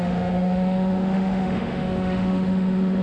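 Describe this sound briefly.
Superbike engine running hard under a rider through a series of bends, its note climbing and dropping as it accelerates and eases off.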